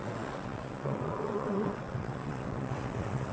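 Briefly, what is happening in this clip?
Wind buffeting the microphone over waves and spray rushing past yacht hulls in choppy water.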